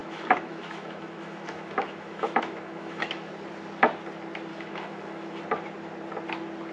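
Irregular sharp clicks and taps of a small screwdriver working on a Stanley chainsaw's plastic housing, about ten of them a fraction of a second to a second and a half apart, the loudest about half a second in and again just past the middle.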